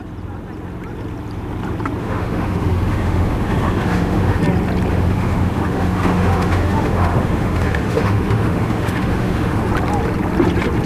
Port de Châtillon73310 Chindrieux, France - Au bord de l'eau
Sur la digue Sud du port de Châtillon, clapotis dans les rochers, conversations de plage en arrière plan, le lac du Bourget s'étend de toute sa longueur.